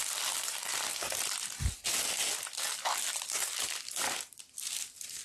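Small plastic bag crinkling as it is handled and round diamond painting beads are put back into it, with a soft thump about two seconds in and a sharp click a little after four seconds.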